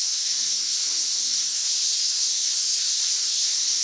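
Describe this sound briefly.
A dense, steady high-pitched chorus of cicadas in the surrounding summer forest, unbroken throughout.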